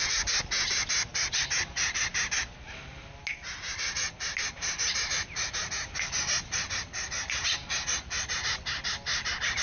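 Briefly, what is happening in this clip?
An insect's fast, high-pitched clicking buzz, rising and falling in waves with a few short breaks.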